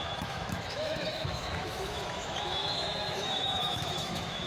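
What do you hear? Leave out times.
Indoor volleyball hall during play: a continuous mix of players' shouts and spectators' voices, with repeated sharp smacks of balls being struck and bouncing. High-pitched squeaks come and go throughout.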